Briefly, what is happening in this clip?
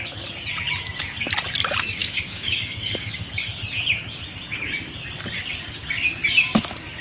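Muddy water sloshing and splashing as a hand churns and scoops mud in a shallow water hole, with a few sharper splashes.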